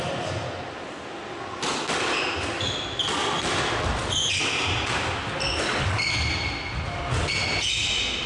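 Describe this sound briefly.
Squash rally.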